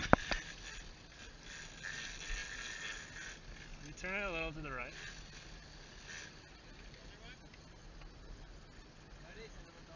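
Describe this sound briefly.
Steady wind and water noise on an offshore fishing boat.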